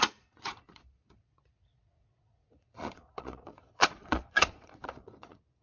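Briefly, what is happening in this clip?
Plastic buttons of a pop-up toy being pressed, with spring-loaded character doors snapping open.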